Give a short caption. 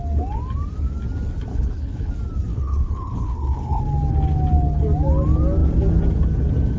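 Police siren on the wail setting.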